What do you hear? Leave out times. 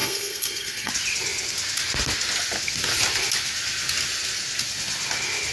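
Scattered sharp clicks and knocks from working a Magi-clamp Jumbo wire binding tool, about half a dozen spread over a quiet background.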